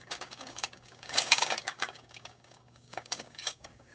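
Colored pencils clattering and clicking against each other as a hand rummages through them to draw one out: a run of quick small clicks, loudest in a dense rattle around the middle, with a shorter flurry near the end.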